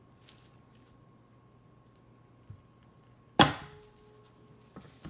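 Wire soap cutter brought down through a log of cold-process soap about three and a half seconds in: one sharp snap as the wire slices through and the wooden frame strikes the base, with the taut wire ringing briefly after. A few light knocks of the soap being handled before and after.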